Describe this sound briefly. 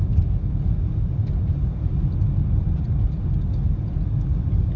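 Steady low rumble of a car's tyres and engine, heard from inside the cabin while driving.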